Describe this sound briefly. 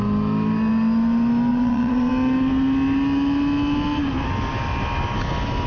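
Sport motorcycles ridden hard at high speed, heard from the saddle of a Yamaha FZ6, with a KTM 1290 Super Duke R V-twin on an Akrapovic exhaust alongside and ahead.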